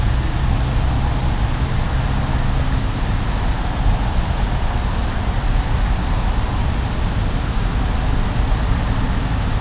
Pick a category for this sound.
Soundscapes > Nature